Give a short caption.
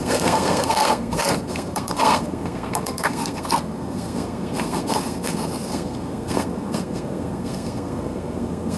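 Sound test of a 3D-printed Ploopy Classic trackball. Its scroll wheel ratchets in fast runs of clicks and its mouse buttons click singly.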